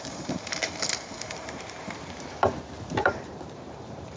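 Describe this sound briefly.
Plating food with metal tongs and ceramic crockery: light clicks as the tongs set grilled ribs on a ceramic plate.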